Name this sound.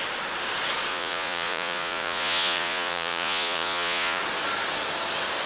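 jet airliner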